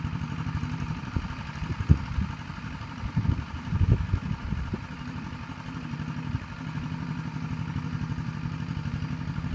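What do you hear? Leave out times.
Steady hum of a small engine running at idle, with a few splashes and thuds in shallow mud and water.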